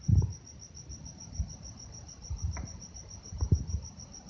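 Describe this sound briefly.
Cricket chirping: an unbroken train of rapid, high-pitched pulses at a steady rate. A few knocks and handling thumps break in.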